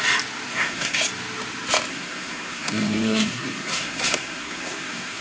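Asian water monitor swallowing a frog inside a plastic tub: a few sharp clicks and taps from its jaws and claws against the plastic, with a brief voice-like wavering call about three seconds in.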